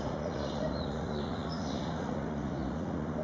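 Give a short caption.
Steady low hum and background noise of a large covered hall, with short, high chirps scattered through it, like small birds calling.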